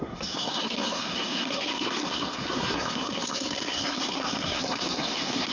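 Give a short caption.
Water poured from above into a metal pot standing on a campfire.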